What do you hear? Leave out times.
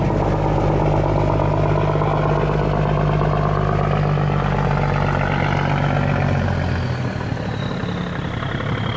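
Large diesel engine of a loaded cargo barge running steadily as the barge passes close by, a deep exhaust note over the wash of water along the hull.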